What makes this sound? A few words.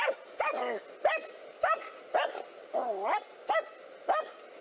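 dog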